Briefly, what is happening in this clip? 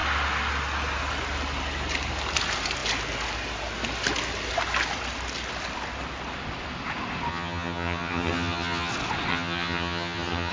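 A shallow river flowing over stones, a steady rushing, with scattered sharp clicks.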